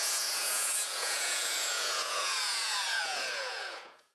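Cordless sliding miter saw finishing a cut through a window sill board, then, about a second in, the trigger is let go and the blade and motor spin down with a falling whine that dies away over about three seconds.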